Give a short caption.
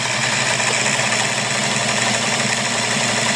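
Singer Model 237 sewing machine running steadily at full speed, zigzag-stitching through seven layers of fabric, fleece and nylon webbing: a steady motor hum under the fast clatter of needle and feed.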